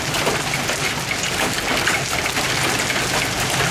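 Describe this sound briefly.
Golf-ball-sized hail and heavy rain pelting pavement and ground: a dense hiss of rapid hard impacts.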